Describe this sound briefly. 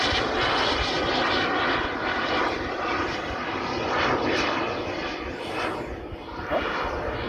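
Turbine engine of a 2.5 m radio-controlled F-16 model jet, a steady jet noise as the model flies overhead, slowly fading as it moves away.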